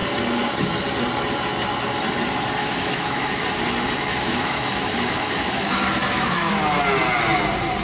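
KitchenAid tilt-head stand mixer running steadily, its wire whip beating egg whites in a steel bowl as sugar is added, whipping them to stiff peaks. Its motor note falls over the last couple of seconds.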